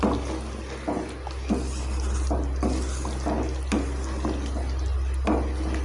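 A spoon stirring thick egg curry gravy in a metal kadai: wet sloshing of the sauce with about ten irregular light knocks and scrapes of the spoon against the pan.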